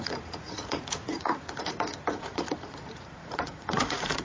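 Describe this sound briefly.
A bunch of keys jangling and a key clicking and rattling in a door lock as it is unlocked: an irregular scatter of short, sharp clicks.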